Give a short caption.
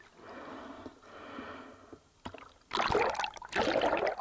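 Underwater sound through a waterproof action camera's housing: muffled sloshing and bubbling water in irregular surges, with scattered sharp knocks against the case.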